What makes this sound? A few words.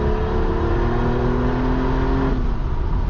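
car engine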